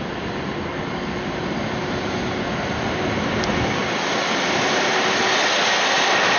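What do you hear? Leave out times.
Freight train hauled by an EF210 electric locomotive passing through a station at speed: wheels clatter over the rail joints in a repeating rhythm.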